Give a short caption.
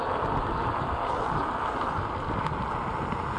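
Steady wind rushing over the microphone of a moving e-bike, over a low, uneven rumble of tyres rolling on a rough concrete path.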